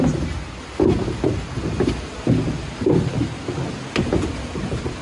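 Footsteps of several people walking down wooden stairs: a run of irregular hollow knocks, about two a second.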